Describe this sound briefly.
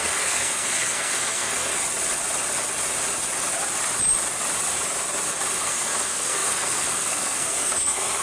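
Borewell drilling rig running on compressed air from an air compressor: a loud, steady mechanical noise with a strong hiss, and a few scattered sharp knocks.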